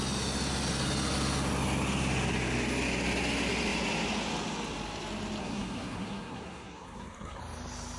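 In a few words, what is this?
backhoe loader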